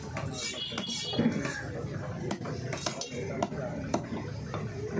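Heavy fish-cutting knife chopping grouper on a wooden log block: a run of sharp chops, about two a second in the second half. There is a metallic, ringing scrape of the blade in the first second.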